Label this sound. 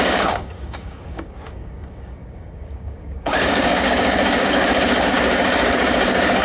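sewing machine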